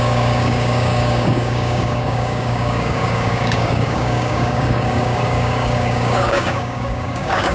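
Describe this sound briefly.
Engine running steadily, the power for a hydraulic fence-post pounder, with a few separate knocks.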